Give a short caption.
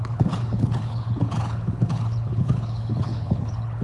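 Hoofbeats of a ridden horse cantering on sand arena footing.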